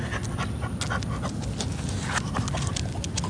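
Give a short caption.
French bulldog panting and sniffing, with many short clicks over a steady low rumble.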